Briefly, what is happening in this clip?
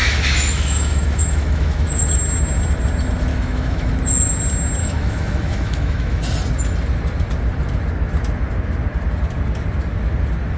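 Double-stack intermodal train's well cars rolling past, a steady low rumble of steel wheels on rail.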